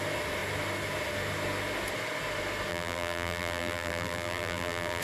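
Asynchronous (induction) washing machine motor running steadily on mains power with a capacitor connected for starting, giving an even hum and whir.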